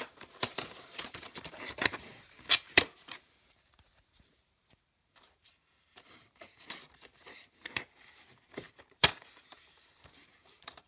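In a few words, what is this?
packing tape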